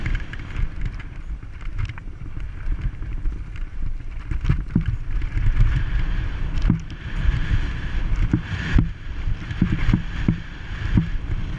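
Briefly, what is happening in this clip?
Wind buffeting a helmet-mounted camera's microphone as a mountain bike rides fast down a dirt singletrack, with frequent sharp rattles and knocks as the bike jolts over bumps.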